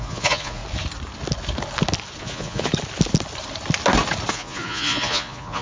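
Irregular footsteps clicking and scuffing on concrete, with a louder thump about four seconds in.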